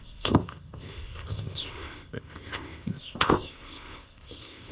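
Rack parts being handled and taken back out of a pickup's roof: a few scattered knocks and clicks, the loudest about three seconds in. Faint bird chirps sound behind them.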